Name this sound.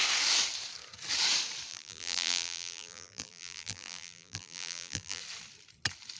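digging tool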